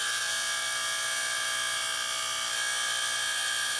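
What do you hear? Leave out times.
Labradorite slab being ground wet against the edge of a motor-driven lapidary wheel, a steady rasping grind over the wheel's running hum, trimming the stone down to its marked outline.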